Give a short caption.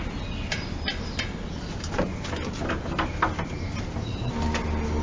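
Small sharp clicks and ticks of a bicycle V-brake arm and its parts being handled and fitted by hand.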